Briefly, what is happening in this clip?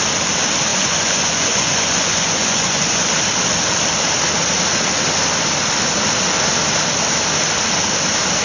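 Creek water rushing over rock ledges and small cascades: a steady, unbroken rush of water.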